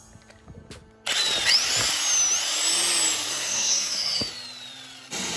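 Bauer 1,000 ft-lb corded electric impact wrench, powered through a 2000-watt inverter, switched on about a second in. Its motor whines up in pitch and then winds down. Near the end it cuts off suddenly and a steadier machine hum takes over.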